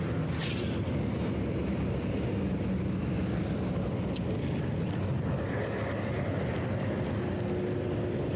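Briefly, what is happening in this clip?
Wind buffeting the camera microphone: a steady, loud low rumble.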